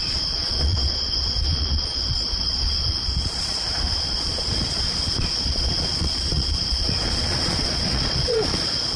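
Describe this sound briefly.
Crickets singing in a steady high trill.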